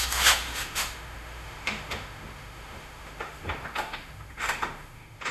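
Scattered light clicks and knocks, a few each second, from tools and parts being handled. A low hum fades out about half a second in.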